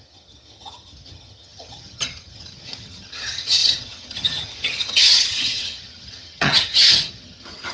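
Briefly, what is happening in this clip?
Irregular bursts of scraping, rustling and clicking from hands handling test equipment on a pressure-calibration bench, over a faint steady hum.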